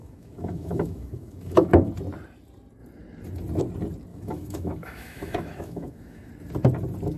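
Trammel net being hauled in by hand over the bow of a small boat: irregular knocks and slaps as the wet mesh and its plastic floats drop onto the hull, over a steady low rumble.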